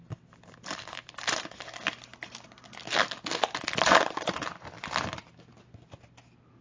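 A foil trading-card pack wrapper torn open and crinkled by hand in a run of scratchy crackles, stopping short of five and a half seconds in.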